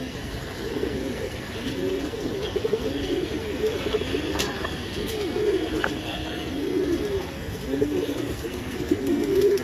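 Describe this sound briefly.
A flock of domestic pigeons cooing continuously, many overlapping coos with no break.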